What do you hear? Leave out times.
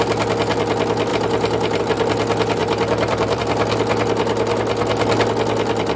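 Domestic sewing machine running steadily at speed, its needle going up and down in rapid, even strokes while free-motion stitching over fabric.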